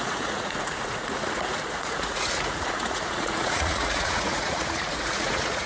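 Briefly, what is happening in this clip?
Steady rushing, splashing water with a few sharper splashes on top.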